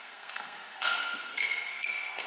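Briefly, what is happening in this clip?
Badminton rally.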